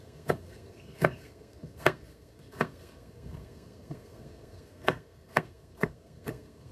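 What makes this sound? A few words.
knife chopping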